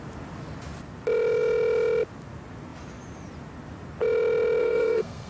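Telephone ringback tone: two steady one-second tones about three seconds apart, the signal that the called phone is ringing at the other end.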